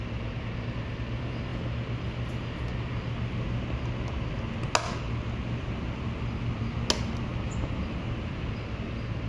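Britânia electric fan running: a steady motor hum with the rush of air from the spinning blades. Two sharp clicks come through, about four and a half and about six and a half seconds in.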